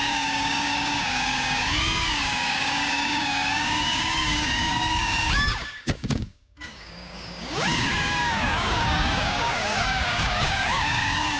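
Motors and propellers of a GEPRC CineLog 35 cinewhoop FPV drone whining, the pitch rising and falling with the throttle. About five and a half seconds in, the motors are cut and nearly fall silent for about a second, then spin back up.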